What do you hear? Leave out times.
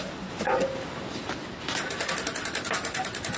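Rear bicycle wheel spinning freely.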